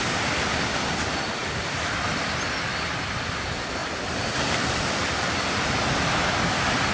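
Steady rushing of wind and surf breaking on the beach below, swelling slightly about halfway through.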